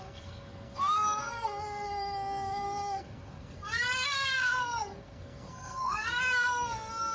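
Young male cat calling with loud, drawn-out meows: the end of one call, then three long calls of one to two seconds each, every one rising and then falling in pitch.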